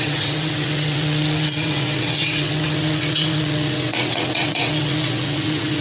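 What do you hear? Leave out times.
A steel spoon and steel cookware clinking and scraping in short, scattered bursts, ending in a quick run of four sharp clicks, over a steady low electrical hum.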